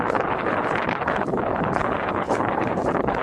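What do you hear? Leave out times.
Wind on the camera's microphone: a loud, steady rushing noise.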